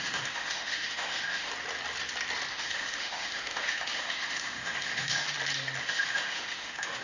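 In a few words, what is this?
cocktail shaker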